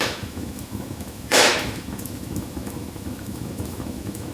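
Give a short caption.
Split logs burning in a fireplace: a steady low hiss of the fire with about nine sharp crackles and pops at irregular intervals.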